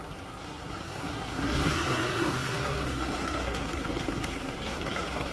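Truck's diesel engine running, then revving up about one and a half seconds in as the truck pulls away, with a deeper rumble that eases off slightly toward the end.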